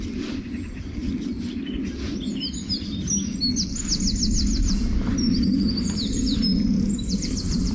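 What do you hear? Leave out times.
A small songbird singing nearby.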